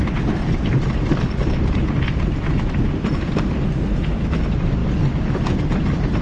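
Steady low rumble of wind and rolling noise from a mountain bike ridden along an unpaved dirt road, with scattered small ticks of gravel under the tyres.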